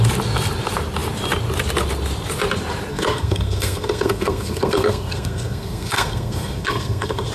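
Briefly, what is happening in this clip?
Irregular small clicks and ticks of a magnetic screwdriver undoing self-tapping screws in the plastic housing of a PTZ camera, in scattered clusters, over a low steady hum.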